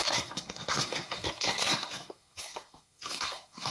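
Plastic sweetener pouch crinkling and rustling as it is opened and handled: a busy run of sharp crackles, a short lull, then a few more crackles near the end.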